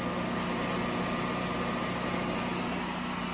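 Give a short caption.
Generac 22 kW home standby generator's air-cooled V-twin engine running steadily with no load on a test run, a thin steady whine above the engine hum.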